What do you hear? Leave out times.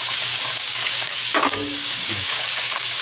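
A wok of crabs and mixed seafood sizzling steadily over the heat. Now and then there is a knock or clatter as handfuls of cooked crab and shellfish are dropped in.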